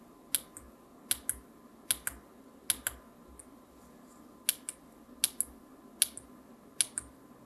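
Small tactile push-button switch clicked about nine times, each press a quick double click as it goes down and springs back, with a short pause midway. Faint.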